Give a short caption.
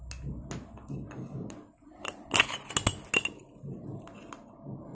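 Plain wooden building slats knocking and clacking together as they are picked up and laid into a frame: scattered light knocks.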